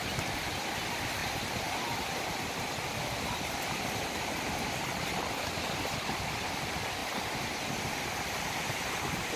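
Black Sea waves breaking and washing up on a sandy beach: a steady rushing noise that grows a little louder near the end.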